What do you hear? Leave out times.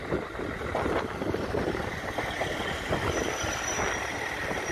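A two-car KiHa 110 series diesel railcar pulling into a station. Its engine and wheels on the rails grow louder as it comes past, with high-pitched squealing as it brakes and a few clanks before it settles to a stop.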